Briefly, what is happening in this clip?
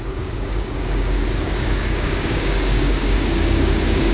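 Suburban electric train running.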